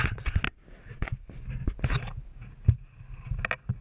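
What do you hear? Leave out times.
Handling noise of a GoPro camera on a handheld pole: a string of irregular knocks and scrapes on the camera housing as it is swung around, over a low wind rumble on the microphone.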